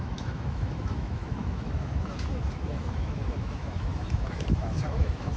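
Outdoor walking ambience on a paved park path: a steady low rumble, faint voices of passers-by, and a couple of footstep thumps near the end.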